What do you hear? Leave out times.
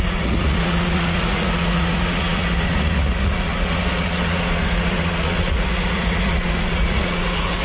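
Allis-Chalmers Model G tractor's small four-cylinder petrol engine running as the tractor is driven slowly.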